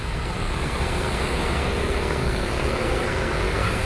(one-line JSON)
{"title": "Sec., Yixing Rd., Yilan City - In the Square", "date": "2014-07-05 08:38:00", "description": "In the Square, Cicadas, Traffic Sound, Hot weather\nSony PCM D50+ Soundman OKM II", "latitude": "24.75", "longitude": "121.76", "altitude": "11", "timezone": "Asia/Taipei"}